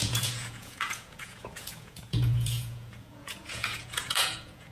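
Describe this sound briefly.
Sheets of paper pattern pieces rustling and crinkling as they are handled and pinned together, with scattered light taps and clicks.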